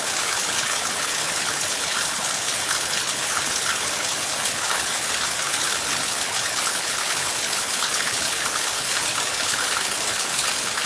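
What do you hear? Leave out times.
Heavy rain falling steadily: a dense, even hiss of drops with countless small individual splashes ticking through it.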